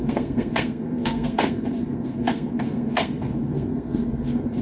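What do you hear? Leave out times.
Hands rubbing and handling the inside of an empty sheet-metal Cisco Catalyst 2980G-A switch chassis.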